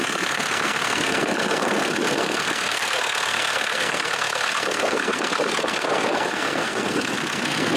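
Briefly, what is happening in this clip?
International B-series tractor engine running steadily while pulling a plough, surging now and then.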